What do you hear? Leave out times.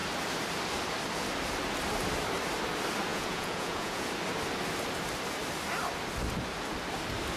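Strong wind blowing steadily through the trees, with wind rumbling on the microphone.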